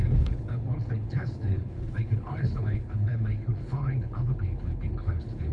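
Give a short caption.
Steady low rumble of a car driving slowly through city streets, heard from inside the car.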